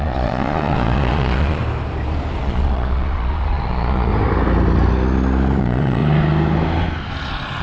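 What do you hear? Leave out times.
Road traffic passing close by on a highway: buses, trucks and cars go past one after another, their engines swelling and fading several times.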